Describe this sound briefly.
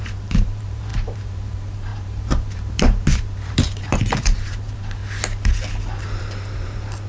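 Hands handling cardstock pieces, a roll of adhesive tape and small tools on a worktable.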